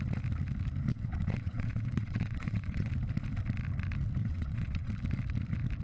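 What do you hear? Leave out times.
Steady low rumble of wind buffeting a moving camera's microphone, mixed with tyre noise from riding over a gravel track.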